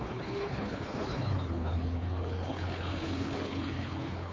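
A single-deck Alexander Dennis Enviro city bus driving past and pulling away, its engine making a steady low drone that grows stronger about one and a half seconds in, over street traffic noise.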